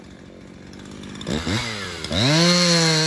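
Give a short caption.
Husqvarna 350 two-stroke chainsaw cutting through a log, revved to full throttle in about six bursts with drops to idle between.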